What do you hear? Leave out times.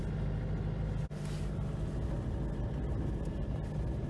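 Car heard from inside the cabin while driving: a steady low drone of engine and tyre noise.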